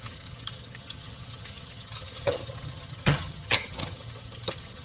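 Fried rice sizzling steadily in a frying pan, with a few sharp knocks from utensils or handling. The loudest knock comes a little past halfway.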